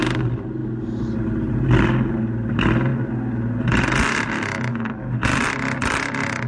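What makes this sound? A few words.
car engine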